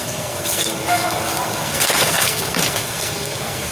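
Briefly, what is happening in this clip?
Hands and a garden tool working in dry leaf litter and soil: scattered rustles and knocks.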